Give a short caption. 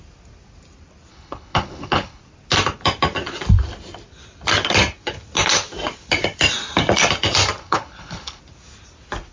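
Wooden toy train track pieces clacking and knocking against each other and the hardwood floor as they are handled and fitted together: scattered runs of sharp knocks with short quiet gaps.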